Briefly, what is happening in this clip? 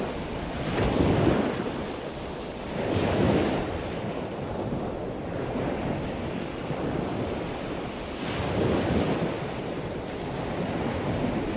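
Ocean surf.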